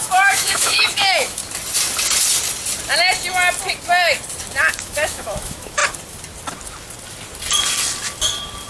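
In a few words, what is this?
chicken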